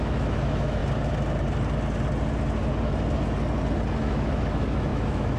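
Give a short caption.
John Deere riding mower running steadily at working speed while mowing, the engine's even drone under the rushing noise of the cutting deck and grass collector.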